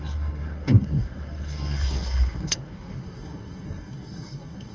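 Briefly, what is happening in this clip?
Opel Meriva driving, heard from inside the cabin.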